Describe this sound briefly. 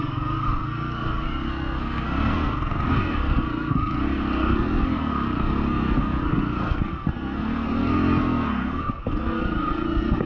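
Husqvarna FE350's four-stroke single-cylinder engine being ridden off-road, its pitch rising and falling as the throttle is worked, with many knocks and rattles throughout.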